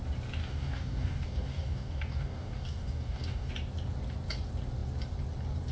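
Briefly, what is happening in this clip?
Chicken thighs searing skin side down in hot oil and butter in a pan, sizzling with irregular pops and crackles over a steady low hum.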